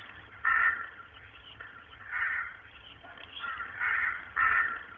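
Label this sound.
animal call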